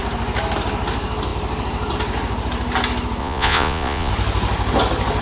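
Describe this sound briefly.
Hitachi excavator's diesel engine running steadily, with sharp knocks and clanks at irregular moments.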